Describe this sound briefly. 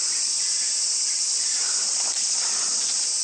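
A chorus of cicadas keeps up a steady, high-pitched drone in the midsummer heat.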